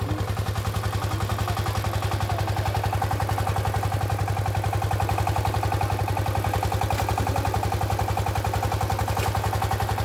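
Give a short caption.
Two-wheel walking power tiller's single-cylinder diesel engine running steadily under load with a rapid, even chugging, driving its rotary tiller through the soil.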